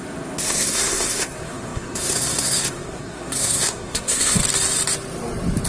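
Electric arc welding: the arc crackles and hisses in short runs of about a second each, about five of them with brief pauses between.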